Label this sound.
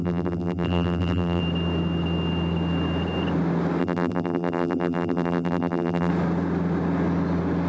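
airplane engine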